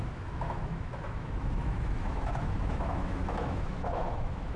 Soundscapes > Urban
AMBTraf Very Busy Traffic Underpass Intermittent Rhythmic Clicking and Thuds from Structure HushAndHarmony
Field recording in an underpass. Dynamic traffic sounds and yeah the title is pretty descriptive. Recorder: ZoomF3 Microphone: Clippy em272 stereo pair enjoy!